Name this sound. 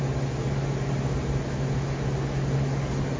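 hum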